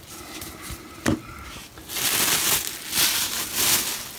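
A single sharp tap a little over a second in, then a couple of seconds of rustling and crinkling of packing material, bubble wrap and paper, being handled.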